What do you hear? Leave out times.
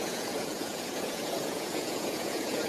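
Massage-pool water jets churning the water: a steady, even rushing noise.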